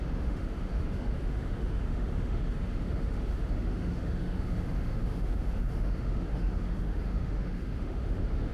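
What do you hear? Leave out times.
Outdoor city ambience: a steady low rumble of road traffic, with no single sound standing out.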